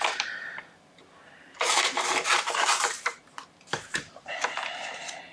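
Scissors cutting sheets of release paper for a diamond-painting canvas, with the paper rustling as it is handled and a few sharp snips of the blades.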